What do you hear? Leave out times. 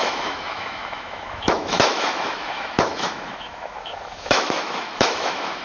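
200-gram consumer repeater cake (After Burner) firing aerial shots one after another.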